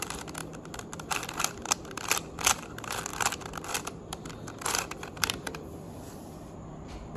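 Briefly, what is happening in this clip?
Plastic 3x3 puzzle cube being turned by hand.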